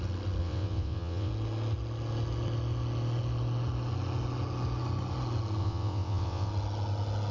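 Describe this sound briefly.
Turbocharged 6.6-litre John Deere tractor diesel running flat out under heavy load while dragging a tractor-pulling weight-transfer sled, a loud, steady drone whose pitch sags and recovers slightly as the load builds.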